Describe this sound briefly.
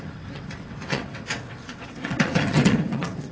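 Wheelbarrow being handled on bare ground.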